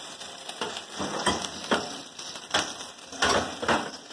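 Metal sheet pan being turned around on an oven rack: about half a dozen light scrapes and clanks, spaced irregularly.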